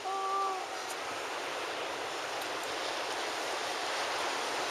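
Steady rushing of surf and shallow water along the shoreline. A short, steady pitched tone sounds for about half a second just after the start.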